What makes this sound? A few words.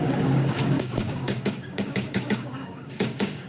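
hand tools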